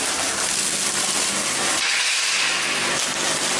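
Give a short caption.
Vertical form-fill-seal packaging machine running while bagging popcorn.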